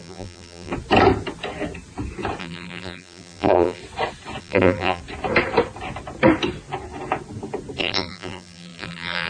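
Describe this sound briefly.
Irregular small metallic clicks and taps from a screwdriver working the needle clamp screw of a Brother sewing machine, and from fingers handling the clamp and needle, with a few sharper knocks among them.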